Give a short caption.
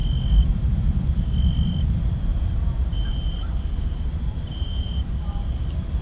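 Insects chirping steadily over a low rumble.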